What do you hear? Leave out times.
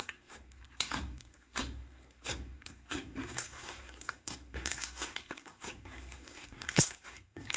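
Sticky glitter slime with plastic letter beads mixed in, being stretched, folded and pressed by hand: dense, irregular crackles and pops of trapped air.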